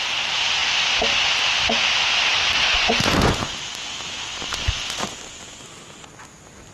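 Steady background hiss with a few short, soft ticks of typing on a phone's on-screen keyboard, and a brief rustling burst about three seconds in. The hiss drops away over the second half.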